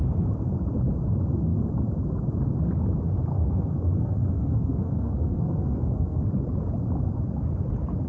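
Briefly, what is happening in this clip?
A low, steady rumbling underwater ambience.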